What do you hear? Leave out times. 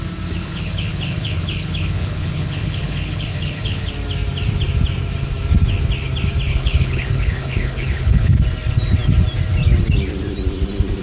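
Two-stroke nitro engine of a Kyosho KE25-powered RC truggy running in the distance on a rich break-in tune, faint and steady, while a bird chirps in quick runs and a few low thumps sound.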